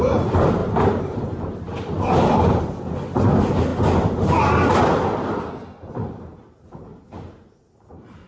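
Pro wrestlers training in a ring: feet stomping and bodies thudding on the ring canvas in a run of heavy thuds. The thuds stop about two-thirds of the way through, leaving only faint knocks.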